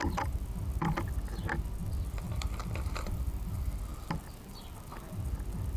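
Sharp clicks and knocks from the Daystate Red Wolf PCP air rifle being handled at aim, the loudest about a quarter second in and several more over the next few seconds, over a low steady rumble.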